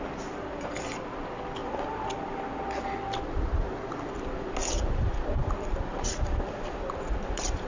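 Fast, noisy eating of chow mein noodles: wet slurping and chewing, with forks clicking and scraping on the plates. Dull bumps join in from about halfway and get louder.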